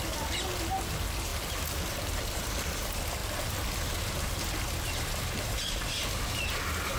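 Steady rain falling into puddles and mud, an even hiss.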